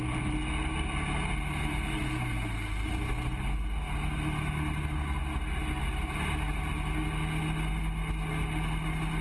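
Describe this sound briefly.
ATV engine running steadily as the quad rides.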